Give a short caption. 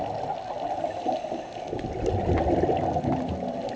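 Underwater ambience recorded by a diver's camera: a steady watery wash.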